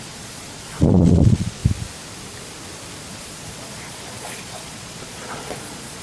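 Handling noise: the camera or phone microphone is knocked and rubbed in a loud rough burst about half a second in, with a shorter bump just after.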